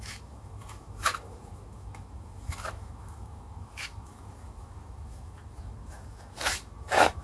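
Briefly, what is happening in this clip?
A steel pointing trowel scrapes gritty lime mortar off a hawk and presses it into brick joints.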